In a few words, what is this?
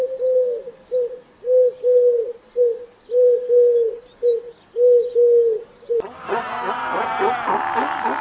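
bird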